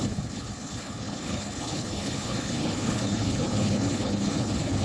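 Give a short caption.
Yanmar YWH1400A combine baler running in the field as it cuts and bales feed rice.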